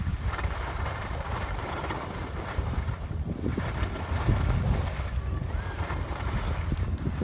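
Wind buffeting the microphone while skis slide over packed snow on a groomed run, a steady noisy rush with low rumbling gusts.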